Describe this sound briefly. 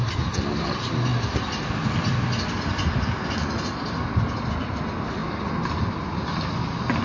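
Cars driving past on the road in front of the terminal, over a steady hum of outdoor traffic noise, with a few faint clicks.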